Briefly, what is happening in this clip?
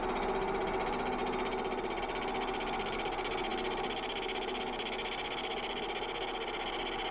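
Oneway wood lathe spinning an eccentric, off-centre wood blank, with a detail gouge cutting into the spinning wood. The unbalanced work makes a loud, steady running sound with a fast vibration.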